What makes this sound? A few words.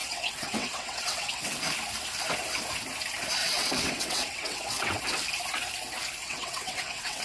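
water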